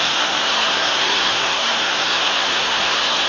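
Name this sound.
waterfall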